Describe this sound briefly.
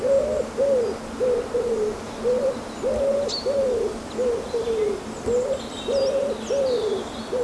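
A pigeon cooing.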